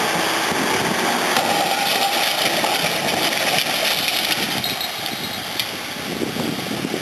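Vehicle crash test: a loud, steady mechanical rush of the test car's run, with a few sharp knocks as the car strikes a concrete road barrier and overturns.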